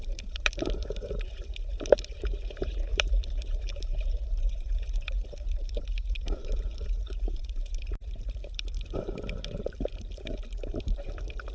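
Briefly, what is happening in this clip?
Underwater ambience: a steady low rumble of moving water with bubbling and scattered sharp clicks.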